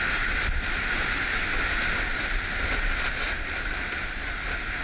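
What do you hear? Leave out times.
Wind rushing over an action camera's microphone, with a steady low rumble and the hiss of edges sliding over packed snow as the rider carves down a groomed ski run.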